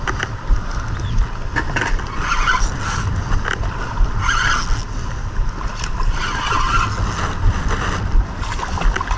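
Spinning reel being cranked to bring a hooked char to the boat, with short clicks over a steady low rumble of wind and water around a small boat. A splash near the end as the fish reaches the net.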